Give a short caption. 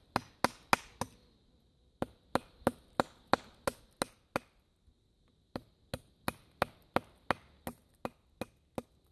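Custom bushcraft knife chopping into a barked stick held upright on a stump.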